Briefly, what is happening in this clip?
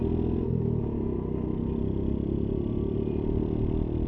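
Honda Monkey Z50J's small air-cooled single-cylinder four-stroke engine running as the bike is ridden. Its pitch rises and falls several times with the throttle.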